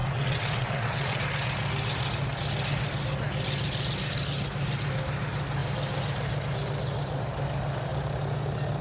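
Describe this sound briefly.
Douglas DC-3's two radial piston engines running at taxi power with the propellers turning.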